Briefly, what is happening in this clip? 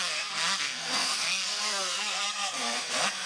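Off-road race engines revving without a break, their pitch rising and falling again and again as the throttle opens and closes.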